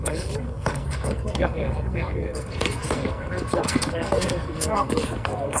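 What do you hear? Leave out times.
Tennis balls struck by rackets and bouncing on a hard court in a doubles rally.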